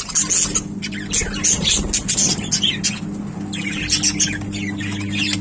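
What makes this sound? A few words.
budgerigar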